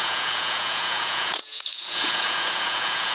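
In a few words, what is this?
air rifle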